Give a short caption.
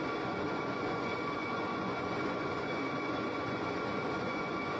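Industrial machinery running steadily: a constant noisy hum with two steady high whining tones over it.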